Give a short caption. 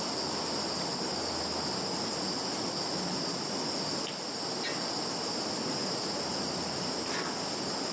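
A steady chorus of field insects, crickets and their kin, trilling continuously in two high bands of pitch, with a few faint short ticks over it.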